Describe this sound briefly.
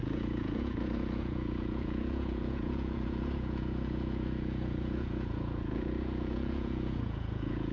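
Dirt bike engine running steadily as it is ridden along a rocky track.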